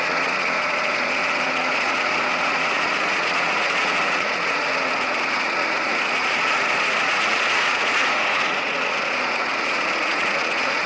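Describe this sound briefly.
KTM 1050 Adventure's V-twin engine running under way, heard up close from the crash bar beside the engine and road, over steady wind and road noise. Its pitch rises and falls gently as engine speed changes.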